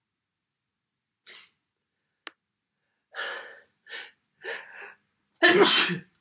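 A man's sneeze, brought on by tickling the nose. A few short breaths build up for about two seconds, then comes one loud sneeze about five and a half seconds in.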